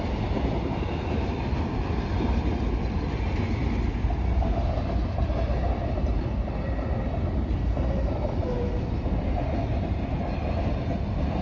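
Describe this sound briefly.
Long freight train of boxcars and hopper cars rolling steadily past at close range: the unbroken rumble and clatter of steel wheels on the rails, with faint high squealing tones from the wheels.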